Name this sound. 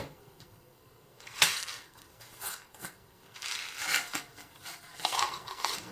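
plastic bottle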